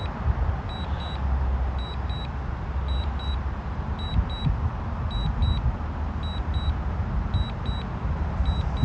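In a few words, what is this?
drone controller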